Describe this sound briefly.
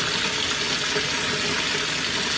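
Kitchen faucet turned on and running steadily into a stainless steel sink, a stream of water splashing as soapy hands are washed under it.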